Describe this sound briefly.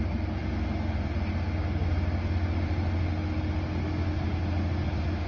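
Heavy diesel truck engine pulling slowly up a steep hairpin climb, a steady low drone.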